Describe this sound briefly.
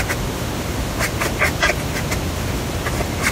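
A deck of tarot cards being shuffled by hand.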